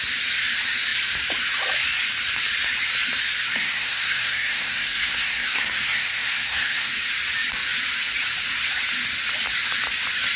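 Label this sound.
hiss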